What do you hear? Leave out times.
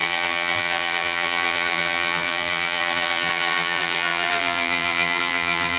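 Cordless drill spinning a circular saw's armature while a needle file is held against its copper commutator to clean the burnt bars.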